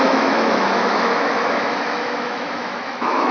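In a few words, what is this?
lorry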